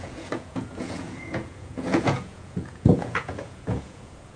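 Red plastic lid being taken off a clear plastic storage jar, with a series of short, light plastic clicks and knocks.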